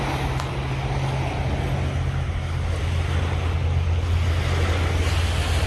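Wind blowing across the microphone: a steady low rumble under an even hiss, growing slightly stronger about halfway through.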